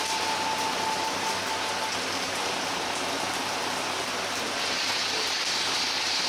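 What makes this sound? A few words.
frying noodles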